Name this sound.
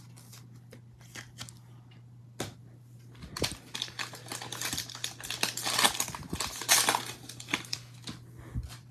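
card pack wrapper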